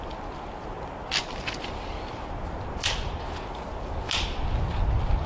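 Three sharp snaps of dry sticks being broken, about a second and a half apart, with a few fainter cracks between them. Wind starts rumbling on the microphone near the end.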